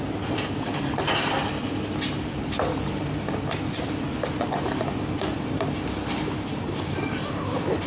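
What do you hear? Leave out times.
Bengal kittens play-fighting: scattered light taps, clicks and scuffles of paws and claws on the mat and wire cage.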